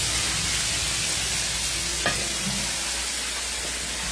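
Shrimp frying in oil in a pan: a steady sizzling hiss, with one sharp click a little over two seconds in.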